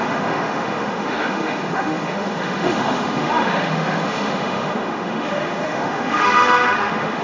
Soundscapes > Urban
Downtown City Ambiance
When I was living in San Francisco, one night, I walked down to near Union Square, and set down my recorder. Not a long loop, but it's quality. Simple sounds of the city, cut to loop for any form of application. Recorded with a Tascam DR-100mkii, processed in Pro Tools.
ambiance, ambient, city, downtown, field-recording, loop, people, soundscape, street, traffic, urban